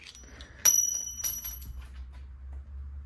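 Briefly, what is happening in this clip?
Steel pistol parts being handled on a bench.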